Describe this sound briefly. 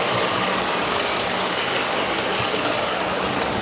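Model railway train of coaches running past on the layout track.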